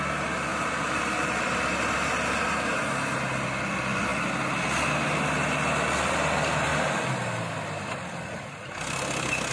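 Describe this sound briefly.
Mahindra Arjun 605 DI tractor's diesel engine working a loaded trolley through mud, its note rising in several stretches of harder throttle and dropping back in between.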